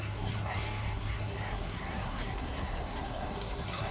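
Steady low rumble of a slow-moving vehicle's engine, with scattered voices of an onlooking crowd over it.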